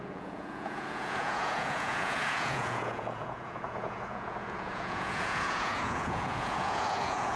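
Road traffic passing close by on a highway: tyre and engine noise of cars swelling and fading in waves.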